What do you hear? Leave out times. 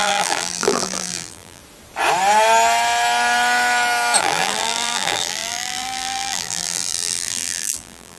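Robot arm's joint motors whining in a series of pitched runs, each one rising as a motor starts and dropping as it stops, with short pauses between moves and a couple of sharp clicks.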